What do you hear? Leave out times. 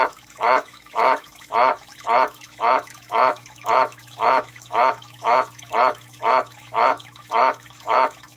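Male Australian green tree frog (White's tree frog, Litoria caerulea) calling.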